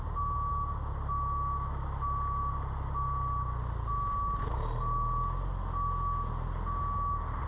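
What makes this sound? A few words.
reversing alarm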